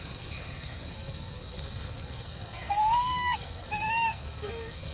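Two short, high, whimpering animal calls about a second apart, the first slightly longer, over a steady high-pitched background hum.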